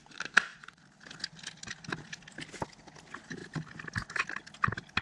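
Hands working a plastic turn-signal housing and its nuts onto a threaded lamp rod: irregular small clicks, taps and light rustling as the parts are forced together.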